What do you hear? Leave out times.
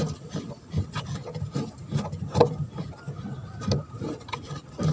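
Hands working on the steel housing of a Yanmar rice husker as it is taken apart to change its rubber hulling rolls: scattered clicks, knocks and rubbing of metal parts against the machine and the wooden bench.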